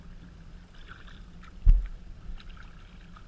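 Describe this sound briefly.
Water lapping and splashing around a kayak on choppy water.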